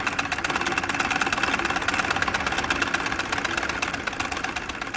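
Treadle-driven sewing machine running at speed, its needle and shuttle mechanism making a rapid, steady clatter that stops abruptly at the end.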